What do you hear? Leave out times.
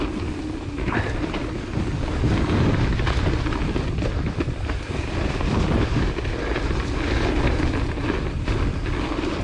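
Mountain bike speeding down a wet dirt forest trail: steady wind rush on the camera microphone over the rumble of the tyres on the dirt.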